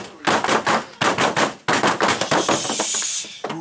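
A group in a small room clapping and knocking in a fast, uneven rhythm of sharp cracks, several a second, with a short hiss about three seconds in. This is the build-up of a team celebration chant.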